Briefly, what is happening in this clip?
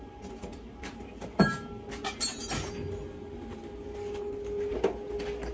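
Lengths of square steel tubing clinking and knocking against each other as they are handled: a dozen or so sharp metallic clinks at irregular intervals, some ringing briefly, over a steady hum.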